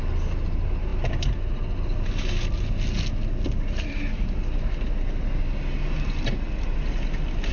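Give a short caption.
Loud, steady low rumble of street traffic coming through an open car door, with rustling and a few short clicks as someone climbs into the passenger seat.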